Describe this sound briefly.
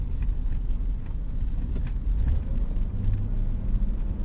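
Classic car's engine and road noise heard inside the moving cabin: a heavy, steady low rumble.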